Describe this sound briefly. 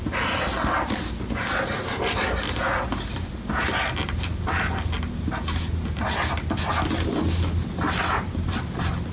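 Felt-tip marker rubbing on paper in many short, irregular strokes as a picture is coloured in; faint and scratchy.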